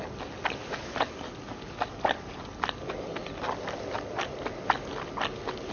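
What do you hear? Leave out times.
Chewing a Vietnamese fresh spring roll of rice paper wrapped around shrimp and raw vegetables.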